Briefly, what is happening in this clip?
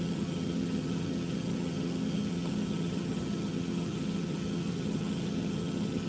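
Steady machine hum at a constant pitch over a low even hiss, unchanging throughout.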